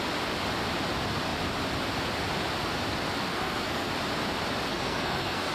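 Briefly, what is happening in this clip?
River whitewater rushing over boulders, a loud, steady rush of churning water that never lets up.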